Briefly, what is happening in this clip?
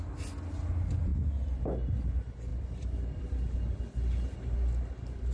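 A loud low rumble that swells and fades unevenly.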